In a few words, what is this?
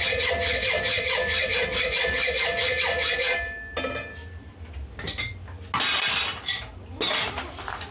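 hacksaw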